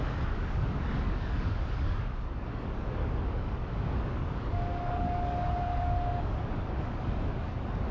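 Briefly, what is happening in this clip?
Strong wind buffeting the camera microphone of a paraglider in flight, a loud steady rushing roar.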